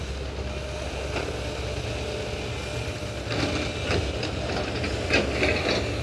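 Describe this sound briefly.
Hydraulic excavator's diesel engine running steadily at work, with scattered short knocks while it digs.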